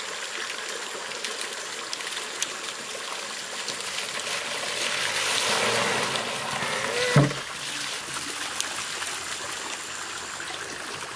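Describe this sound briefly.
Water trickling steadily.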